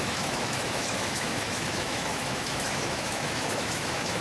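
Steady rain falling, with scattered individual drops ticking close by.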